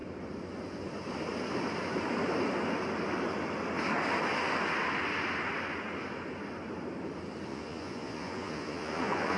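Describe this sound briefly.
Surf washing in, two slow swells of rushing noise.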